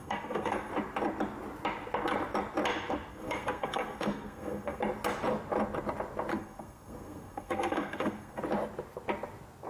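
Irregular metallic clinks and knocks of a steel hand tool working on a Vespa's upper steering-head bearing race, as the fork bearing tool is fitted into the race's slots and turned.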